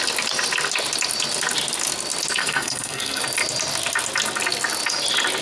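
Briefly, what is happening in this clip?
Liquid squirted from a plastic syringe into a paper-lined funnel, splashing and dripping through the filter.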